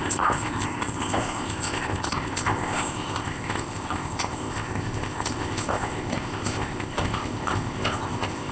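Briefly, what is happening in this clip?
Sliced pork and onions sizzling steadily in a small granite-coated pot, stirred with black tongs that click sharply and often against the pot.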